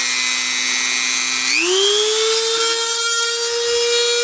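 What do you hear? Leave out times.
A rotary tool mounted in a wooden drill-press stand drilling into wood.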